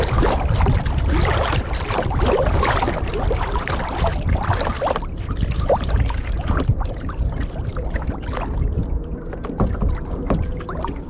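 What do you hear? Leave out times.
Kayak paddling: the paddle blades dip and pull through the water with splashes, drips and small gurgles. A steady low rumble runs underneath.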